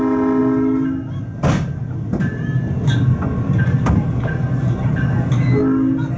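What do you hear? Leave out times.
South Shore Line electric train's horn sounding for a grade crossing.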